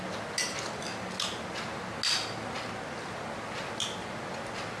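Light clinks of a spoon against a plate and of a glass being handled during a meal: four short, sharp clicks, the loudest about halfway through, over a faint steady room hum.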